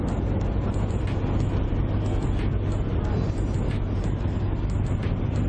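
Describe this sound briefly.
Jump plane's engine and propeller droning steadily inside the cabin, a loud, even hum during the climb to jump altitude.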